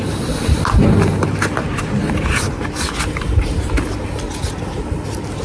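Handling noise from a wireless mic kit's plastic packaging tray: soft scrapes and small clicks as the parts are worked in it, with one sharp click about a second in.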